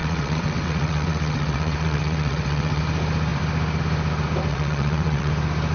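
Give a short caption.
Wood-Mizer LT15 portable sawmill's engine idling steadily while the saw head stands still between cuts.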